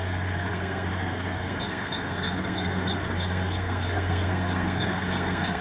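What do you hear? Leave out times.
Kubota DC-70 Plus rice combine harvester's diesel engine running steadily as the machine harvests, a low even hum with a rushing mechanical haze above it, growing louder as it comes closer.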